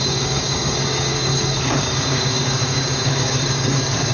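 Small electric motor driving a Meccano crawler tractor model, running steadily with a low hum, with a single sharp click about two seconds in as the gear lever is put into first gear.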